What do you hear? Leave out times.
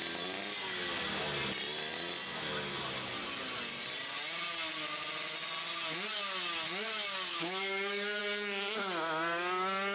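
Small single-cylinder drag motorcycle engine revving hard, its pitch rising and falling again and again.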